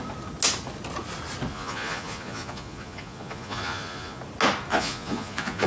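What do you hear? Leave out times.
Plastic clips and tabs of a BMW M2's kidney grille clicking and creaking as they are pushed and worked by hand.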